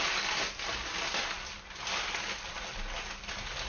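Soft rustling and crinkling with a few light knocks, from a child handling plastic toy cradle parts.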